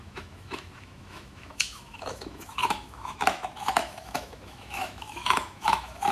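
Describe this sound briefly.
Chunks of ice being bitten and chewed: many sharp, rapid crunches in runs.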